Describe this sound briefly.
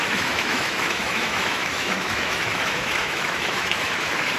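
Audience applauding.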